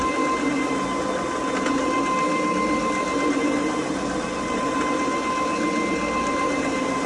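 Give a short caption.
Renovator carpet brushing machine running steadily as it is pushed across carpet: an electric motor with a constant whine over the rumble of its brushes on the pile.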